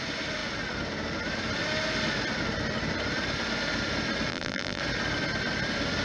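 Electric deep-sea fishing reel winding in line under load, its motor whining with a pitch that wavers slowly up and down over a steady hiss.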